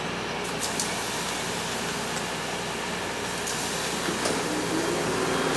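Light clicks and taps as raw prawns are laid onto the pebbles in a steel pot, a few scattered through, over a steady low hum.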